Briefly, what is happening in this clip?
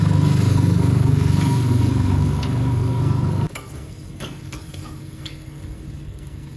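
Flat rice noodles sizzling and being stirred on a large, steaming hot pan.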